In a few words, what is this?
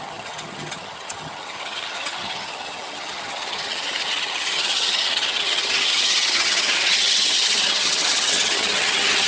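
steam train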